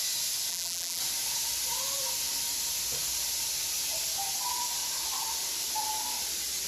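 A steady, loud hiss like static that starts and stops abruptly, with faint wavering tones beneath it.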